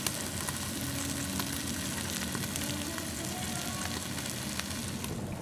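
Pork belly sizzling on a hot grill plate: a steady spitting hiss dense with fine crackles. A dull low knock sounds near the end.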